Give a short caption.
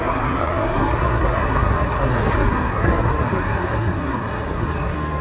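Steady wind rumble on the microphone and road noise from a moving e-bike, with city traffic around it.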